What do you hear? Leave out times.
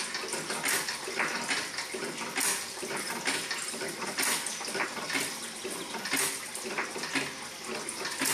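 1912 IHC Victor 4 hp hit-and-miss engine running.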